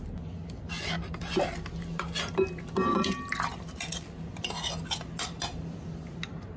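Metal cutlery clinking and scraping against dishes, a string of sharp clinks over a few seconds, one or two ringing briefly. A steady low hum runs underneath.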